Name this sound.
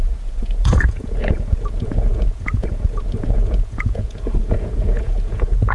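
speargun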